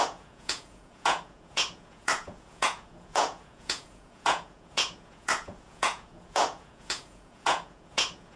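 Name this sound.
hand clapping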